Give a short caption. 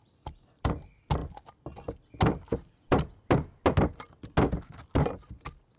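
Cleaver chopping raw chicken on a wooden chopping block: repeated sharp chops in quick, irregular runs.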